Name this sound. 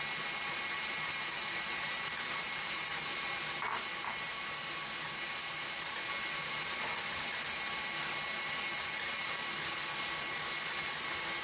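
stand mixer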